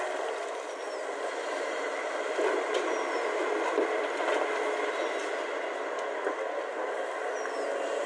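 JCB tracked excavator's diesel engine running steadily while it loads a dump truck, with one sharp knock about four seconds in as the bucket empties earth into the truck's steel bed.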